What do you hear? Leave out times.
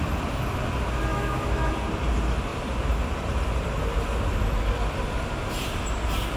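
Low, steady engine and road rumble of a vintage American car driving, heard from inside the cabin.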